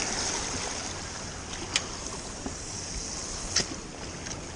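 Ocean water washing against jetty rocks as a steady hiss, with wind rumbling on the microphone. Two sharp clicks come about two seconds and nearly four seconds in.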